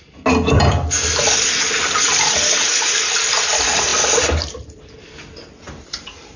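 Bathroom sink tap turned on with a knock and water running into the basin for about four seconds, then shut off.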